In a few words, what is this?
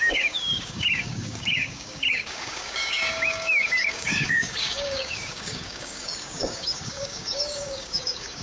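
bird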